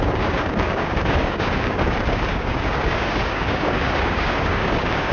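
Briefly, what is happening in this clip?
Loud, steady wind noise rushing over the microphone of a camera on a motorcycle at highway speed, with the bike's engine and road noise underneath.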